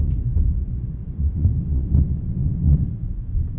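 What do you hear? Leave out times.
Thunder.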